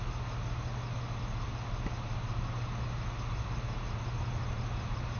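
A steady low hum over a constant hiss, with a faint, evenly repeating high-pitched pulsing.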